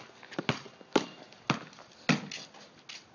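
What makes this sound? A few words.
basketball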